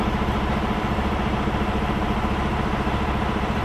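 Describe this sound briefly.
Heavy semi-truck diesel engine running steadily at low revs, with an even low throb and no revving.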